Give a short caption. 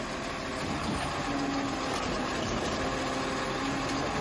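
Diesel engine of a CCC garbage truck with a Labrie Expert automated side loader running.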